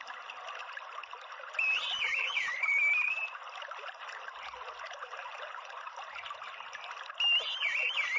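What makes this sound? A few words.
thrush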